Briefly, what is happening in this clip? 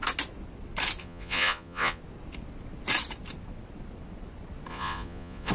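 Hard plastic clicks and snaps from a Chupa Chups lollipop-holder toy being handled: its jointed arms moved and its hinged dome lid opened. About ten sharp clicks at uneven intervals.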